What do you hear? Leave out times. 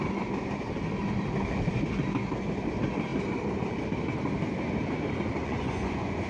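Freight cars of a long freight train rolling past close by: steady wheel-on-rail rumble and clatter.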